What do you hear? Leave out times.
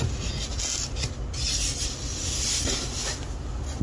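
Writing on a board: faint scratching and rubbing strokes in short bursts, with scattered small taps.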